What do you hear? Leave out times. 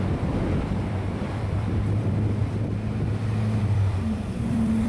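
Alstom Coradia LINT 41 diesel railcar passing close by and moving away: a steady low diesel drone with rail and rolling noise.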